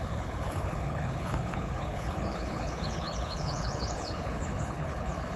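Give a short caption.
Steady rush of a shallow river running fast over rocky riffles, with small birds chirping now and then.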